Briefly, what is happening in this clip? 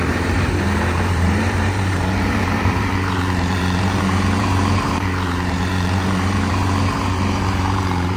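Off-road 4x4 engines running and revving as the vehicles climb through snow: a steady low hum with the pitch rising and falling again and again.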